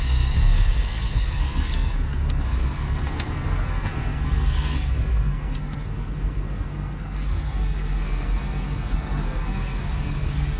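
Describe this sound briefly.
Lego Technic Volvo L350F wheel loader's electric motors and plastic gears running steadily as the model drives forward pushing snow with its bucket.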